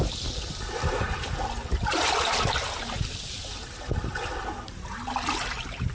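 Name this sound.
ocean waves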